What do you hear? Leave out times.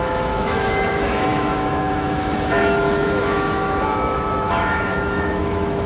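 Large tower bells ringing.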